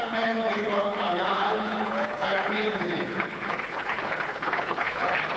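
A man's voice over an arena public-address system, drawn out and echoing as the bout's decision is announced, with crowd noise behind it.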